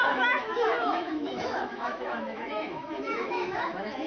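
A crowd of young children chattering, many voices talking over one another, with one voice louder just at the start.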